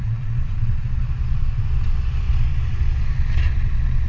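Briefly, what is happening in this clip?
Low, steady rumble of a car's engine and road noise heard from inside the cabin.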